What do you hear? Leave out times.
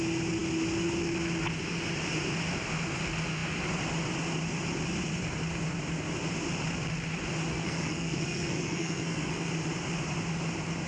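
Yamaha VX WaveRunner personal watercraft running at cruising speed: a steady engine hum with a higher jet-pump tone over water rushing past the hull.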